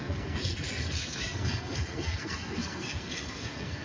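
Freight train cars, including tank cars, rolling past close by: a steady rumble of steel wheels on the rails.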